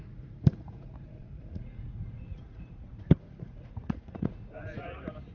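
Sharp thuds of a football being struck and caught: two loud ones about two and a half seconds apart, then a few lighter knocks near the end.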